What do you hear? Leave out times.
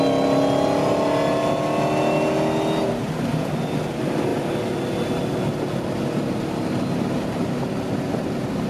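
Car engine accelerating through the gears.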